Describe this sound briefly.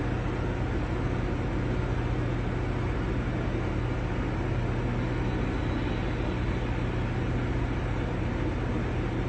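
Steady low machine hum under an even broad hiss, holding one level throughout with no breaks or knocks.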